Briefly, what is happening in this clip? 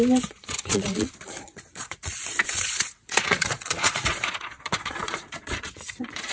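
Hands rubbing and smoothing a paper envelope pressed onto a Gelli gel printing plate, burnishing it to lift the paint print. The papery rubbing and rustling comes in irregular strokes.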